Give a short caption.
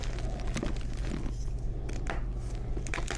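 Bare hands crushing and squeezing blocks of gym chalk, giving a run of irregular sharp crunches and crumbling, with a steady low hum underneath.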